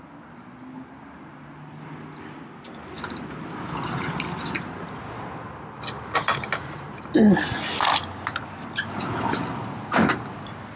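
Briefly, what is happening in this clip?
Handling and movement noises.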